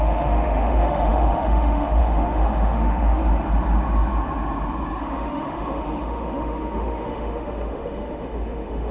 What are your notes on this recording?
Estacao de Aregos, Portugal. Mapa Sonoro do Rio Douro. Aregos railway station, Portugal. Douro River Sound Map